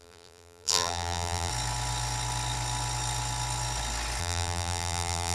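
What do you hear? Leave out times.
Metal fittings clinking and clanking in scattered knocks as brass quick connectors and a hose fitting are threaded together and tightened with a wrench.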